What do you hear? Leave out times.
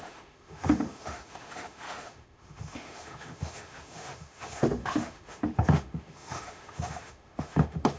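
Hands mixing and squeezing wet biscuit dough in a glass bowl: irregular rubbing and squishing with scattered knocks against the bowl.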